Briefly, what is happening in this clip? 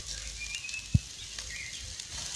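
Meat skewers sizzling in a wire grill basket over hot charcoal embers, a steady hiss with crackles and pops at irregular moments.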